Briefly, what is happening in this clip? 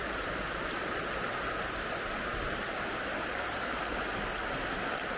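River water flowing: a steady, even noise that holds unchanged throughout.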